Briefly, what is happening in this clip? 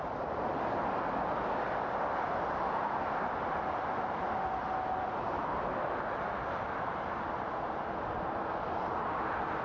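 Steady motorway traffic noise.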